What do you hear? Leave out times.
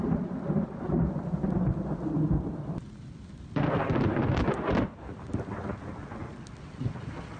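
Thunder.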